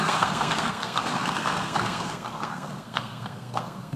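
Applause from the assembly, steadily dying away and thinning to a few scattered claps near the end.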